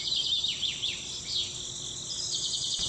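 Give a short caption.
Steady chirping of birds and insects, crickets among them.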